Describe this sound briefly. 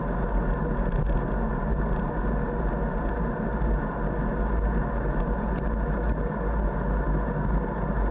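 Steady, muffled wind and road rumble on a bicycle-mounted camera riding along a paved cycle path, strongest in the deep lows with little treble.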